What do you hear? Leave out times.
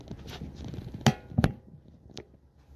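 Inside a moving passenger train carriage: irregular clicks and knocks from the wheels crossing rail joints and points over a low rumble.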